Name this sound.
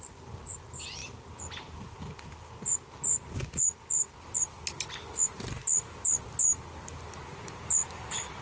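junco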